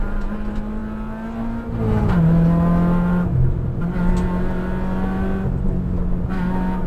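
Peugeot 106 rally car's four-cylinder engine held at high revs under load, heard from inside the stripped cabin. The pitch dips a little about two seconds in and then holds steady, with a few sharp clicks over it.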